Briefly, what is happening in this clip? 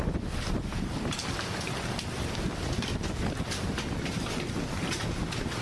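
Strong storm wind gusting and buffeting the microphone, over a dense hiss of many small impacts from falling rain or hail.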